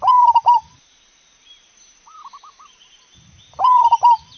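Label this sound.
zebra dove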